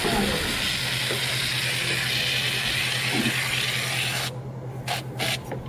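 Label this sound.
spray foam can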